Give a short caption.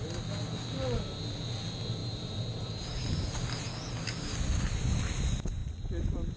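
Skis sliding and scraping on snow with wind rumbling on a helmet-mounted camera's microphone, and faint voices in the background.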